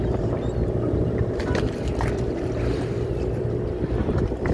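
Sportfishing boat's engine running with a steady low hum, with a few short sharp clicks and knocks over it.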